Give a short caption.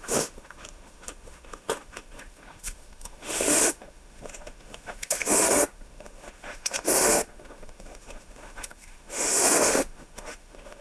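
Close-miked eating of cream pasta.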